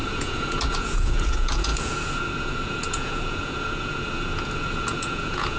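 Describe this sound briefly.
Scattered clicks of a computer mouse and keyboard keys being pressed, a dozen or so short ticks spread irregularly.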